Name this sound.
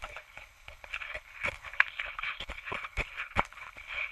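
footsteps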